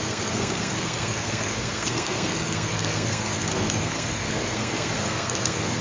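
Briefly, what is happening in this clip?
Meat and sausages sizzling on an electric grill plate, a steady hiss, with a few sharp clicks of chopsticks and utensils against plates and the grill.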